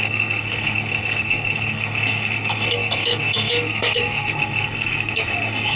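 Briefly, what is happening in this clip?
Steel spoon clinking and scraping against a steel kadhai as rice cooking in milk is stirred.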